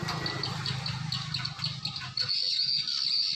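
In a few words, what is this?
rooster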